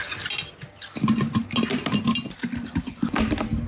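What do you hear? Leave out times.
Apple slices dropped by hand into large glass jars, knocking and clinking against the glass, with a few sharper knocks among them.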